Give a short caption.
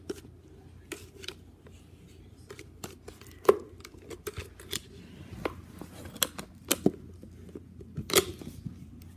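A small dog biting and pushing an empty plastic soda bottle on carpet: the plastic crackles and clicks in irregular spells.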